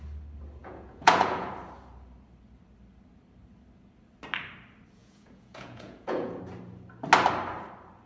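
Pool shot on a billiard table: a cue tip striking the cue ball, balls clicking together, and loud knocks with a brief ring as a ball drops into a pocket. The two loudest knocks come about a second in and near the end.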